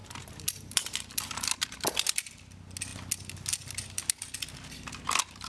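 Scattered metallic clicks and clatters of service pistols being worked in a dry-fire drill: triggers snapping, slides and magazines being handled, and a magazine clattering onto the pavement, over a steady low hum.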